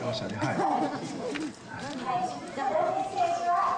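Speech through a handheld microphone and loudspeaker.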